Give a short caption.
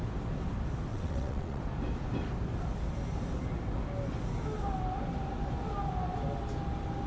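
Hanshin 5500-series electric train running along the track, heard from inside the cab: a steady rumble of wheels and running gear.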